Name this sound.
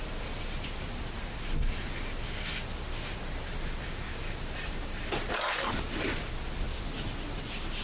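safety razor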